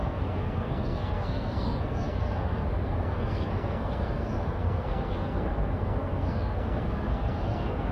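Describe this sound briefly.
Low, steady engine drone of a large bulk carrier passing close by, with faint high chirps scattered over it.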